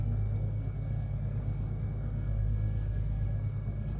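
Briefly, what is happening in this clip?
Trawler's engine drones steadily and low.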